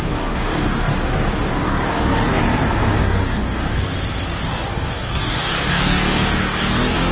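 Street traffic with motor scooters and cars passing. A steady low engine rumble, with an engine rising in pitch as it accelerates from about five and a half seconds in.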